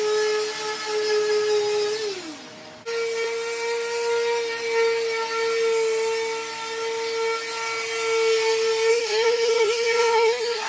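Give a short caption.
Electric palm sander running steadily on pine tabletop boards, a constant motor hum with sanding noise.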